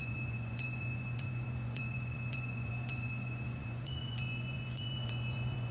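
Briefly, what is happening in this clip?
Patek Philippe 5216P minute repeater chiming the time, with small hammers striking tuned gongs.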